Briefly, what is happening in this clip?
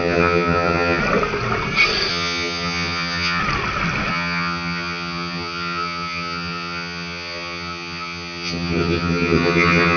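Scuba diver breathing through a regulator underwater: each breath gives a short hiss on the inhale and a longer burst of bubbling on the exhale.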